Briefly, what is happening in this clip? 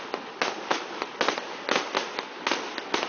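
Fireworks display.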